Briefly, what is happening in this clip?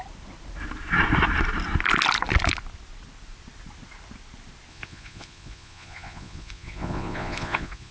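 Water sloshing and splashing as heard by a camera in a waterproof housing at the waterline of a boat hull, with scattered faint knocks.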